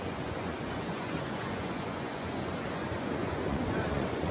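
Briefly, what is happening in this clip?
Floodwater of a swollen mountain river rushing past in a steady, dense noise, with wind buffeting the microphone.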